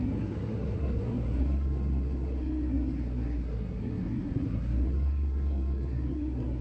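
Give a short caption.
LiAZ-5292 city bus running, heard from inside the passenger cabin: a steady low engine and drivetrain rumble with road noise. The engine note slides slowly lower.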